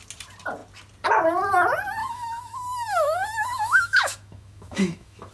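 A tiny Yorkshire terrier gives one long, wavering whining call of about three seconds. It rises, dips in the middle and climbs again at the end, with a short squeak before it and after it. This is her excited response to hearing the word "walkies".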